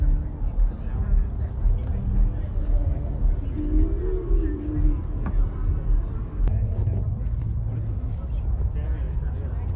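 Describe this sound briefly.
Indistinct talking and chatter of people close by, over a steady low rumble.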